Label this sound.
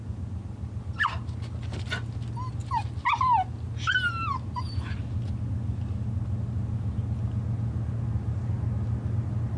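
dog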